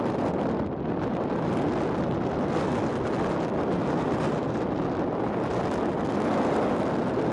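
Strong wind buffeting the microphone over rough sea, with waves breaking against a harbour breakwater and onto a shingle beach: a loud, steady rushing noise.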